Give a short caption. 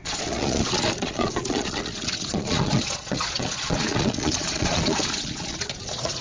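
Water gushing from a pipe into a plastic tub and splashing as it fills.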